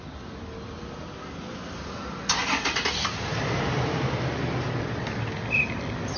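Street traffic: car engines running close by, the low rumble growing louder about three seconds in. A sharp hiss lasting under a second cuts in about two and a half seconds in.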